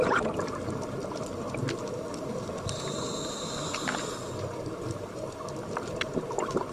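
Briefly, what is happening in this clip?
A scuba diver breathing through a regulator.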